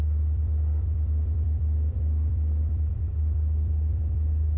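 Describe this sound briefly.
Propeller aircraft engine running, heard from inside the cockpit as a loud, steady, deep drone.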